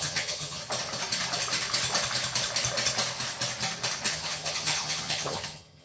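Wire balloon whisk beating cake batter by hand in a glass bowl: a rapid, even rhythm of the wires clicking and scraping against the glass, stopping near the end.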